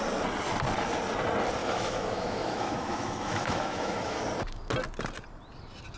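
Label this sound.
wooden slats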